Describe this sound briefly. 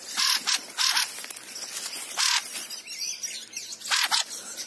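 Thrush giving short harsh calls, about eight of them, some in quick pairs.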